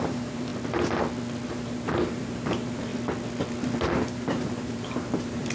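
Scattered light clicks and taps, about eight of them at irregular intervals, from small objects being handled while a marker is put together, over a faint steady hum.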